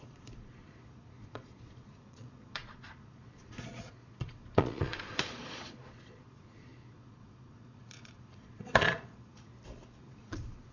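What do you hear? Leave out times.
Small metal watchmaking tools, a staking tool and tweezers, clicking and clinking as they are handled on a workbench.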